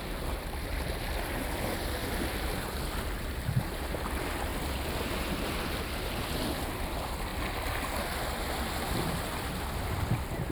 tuman, Keelung - Waves
Ocean waves crashing sound, Sony PCM D50